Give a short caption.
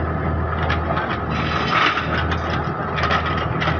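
Kubota mini excavator running, its diesel engine giving a steady low hum under a high whine, while the bucket works through crushed rock with irregular clanking and rattling.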